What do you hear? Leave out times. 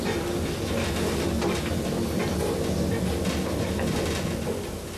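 Elevator car travelling, heard from inside the cab.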